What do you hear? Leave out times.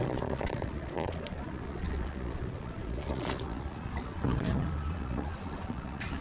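Hands handling a knit sneaker, the tissue paper inside it and its cardboard shoebox.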